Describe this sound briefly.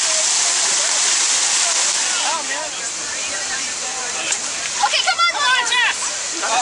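Steady rushing and splashing of water pouring down the stepped granite channels of a plaza fountain.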